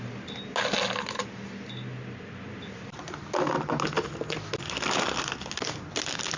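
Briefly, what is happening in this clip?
Close-miked handling of small clear plastic snack bags and a small plastic latched box: crinkling plastic and sharp plastic clicks coming in quick clusters, with short pauses between.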